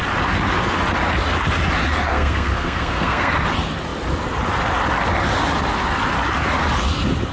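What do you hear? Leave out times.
Wind buffeting the microphone of a camera on a moving e-bike: a steady low rumble with several swells of rushing hiss that rise and fall.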